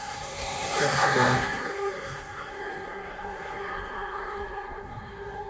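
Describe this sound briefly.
1997 Yamaha Mountain Max snowmobile's triple-cylinder engine revving up and running hard at high, steady revs as it climbs a steep snow slope.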